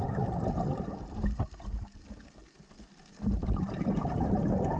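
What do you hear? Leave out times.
Scuba regulator heard from underwater.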